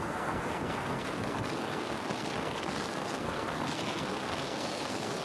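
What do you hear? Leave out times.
Wind rushing over the microphone of a camera held at a moving car's window, mixed with the car's road noise, loud and steady.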